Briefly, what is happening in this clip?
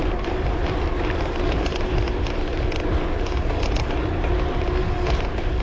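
Wind buffeting the microphone while riding a bicycle fast down a dirt road, with the tyres rolling over the dirt: a loud, steady rumble with a steady hum and scattered crackles of grit.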